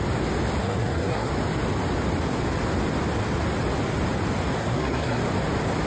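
Parvati River rapids rushing over boulders: a steady, loud wash of fast whitewater.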